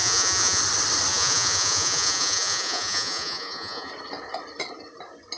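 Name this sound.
frying food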